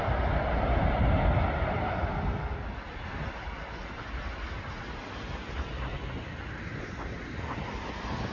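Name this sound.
jet engine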